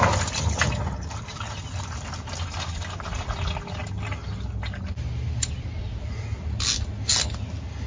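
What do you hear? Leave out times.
Engine oil pouring from the open drain plug of a 1.8 L Honda Civic engine into a plastic drain pan, a steady trickling stream.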